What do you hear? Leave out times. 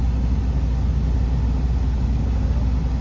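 Semi-truck diesel engine idling with a steady low rumble.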